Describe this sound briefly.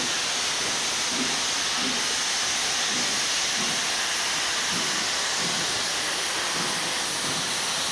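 Steam locomotive standing with steam hissing steadily and without a break.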